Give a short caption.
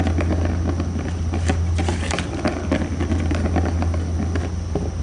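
A Maine Coon kitten at play: irregular light taps and scratches.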